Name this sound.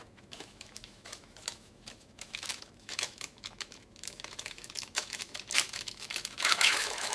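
packaging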